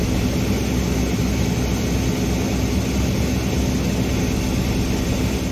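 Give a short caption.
Countertop blender motor running at high speed, puréeing a chunky tomato, onion and cashew sauce, with a steady whirring hum.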